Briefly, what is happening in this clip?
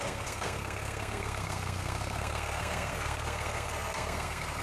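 Tractor diesel engine idling with a steady low hum.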